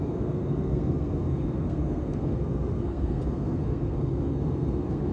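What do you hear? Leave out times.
Steady cabin roar of an Airbus A320 in flight on approach, the noise of its CFM56-5B engines and the airflow heard from a window seat.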